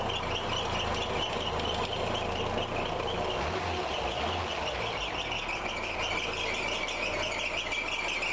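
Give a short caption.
1977 Opel Manta engine idling steadily, heard close up under the open bonnet. The engine has just been revived after standing for years, on a new battery and fresh petrol.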